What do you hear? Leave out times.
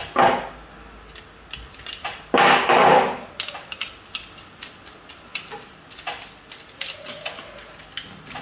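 Handling noises from wiring a plastic wall switch.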